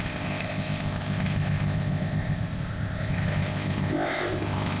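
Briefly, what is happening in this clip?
A level-crossing warning bell sounds in an alternating two-tone pattern while a diesel locomotive's engine rumble grows as the passenger train approaches.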